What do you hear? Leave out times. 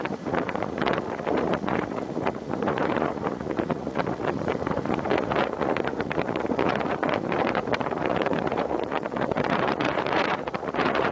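Steady wind noise rushing over the microphone of a camera carried on a moving bicycle.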